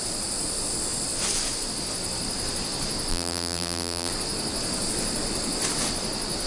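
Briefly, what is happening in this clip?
Steady high-pitched insect trilling, crickets or similar, over a constant hiss, with three brief swells of rushing noise.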